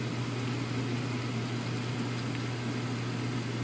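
Steady low mechanical hum of a kitchen motor running, with a few faint pops from sautéed fermented rice (burong kanin) bubbling in the pan.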